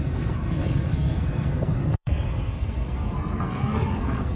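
A steady low rumble, cut by a brief dropout about two seconds in, with a few faint short chirps in the second half.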